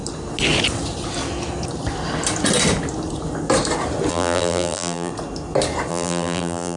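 A spoon clinking and scraping against a cooking pot as fried capsicum and onion are spooned onto a thick curry: several sharp clinks and a longer scrape about three seconds in.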